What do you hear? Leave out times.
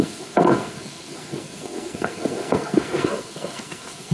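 Plastic shrink-wrap on a small cardboard box being slit, torn and peeled off, crinkling and crackling, with scattered sharp clicks and taps.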